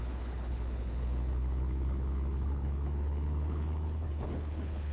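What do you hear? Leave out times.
The Meyers Manx buggy's 1935cc air-cooled Volkswagen flat-four is running under way with the top open.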